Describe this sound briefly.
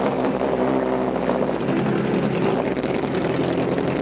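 Drag-racing sport motorcycle engines revving hard as the bikes launch and accelerate down the strip.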